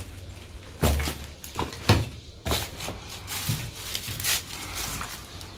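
Footsteps over dry debris: a few sharp steps between about one and three seconds in, then lighter ones.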